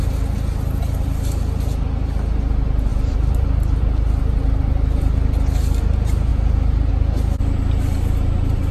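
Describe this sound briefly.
Vehicle engine idling.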